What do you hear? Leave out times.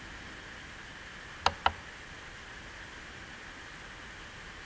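Steady faint hiss of recording background noise.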